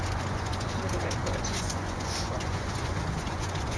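Steady outdoor background hum and hiss, with a faint low bird call about a second in.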